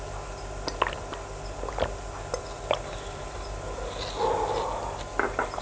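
Close-miked mouth sounds of eating and drinking: scattered soft wet clicks and lip smacks, with a short breathy sound about four and a half seconds in.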